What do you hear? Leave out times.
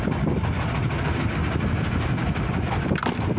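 Small fishing boat's engine running steadily at idle, a constant low rumble, with wind buffeting the microphone.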